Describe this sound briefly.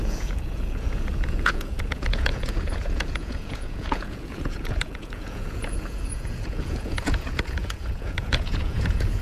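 Mountain bike descending a dirt trail: tyres rolling over dirt and roots with frequent irregular clicks and rattles from the bike over bumps. There is a steady deep rumble of wind on the microphone throughout.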